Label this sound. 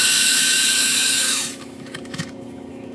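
electric screwdriver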